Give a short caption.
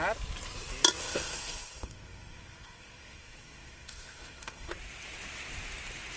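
A steel ladle stirring and scooping chicken curry in a steel cooking pot, with a few sharp metal clinks.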